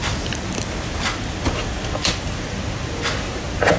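Plastic snap clips of a Lenovo IdeaPad Slim's bottom cover clicking into place as the cover is pressed on: one sharp click about two seconds in and a few smaller clicks near the end, over faint background hiss.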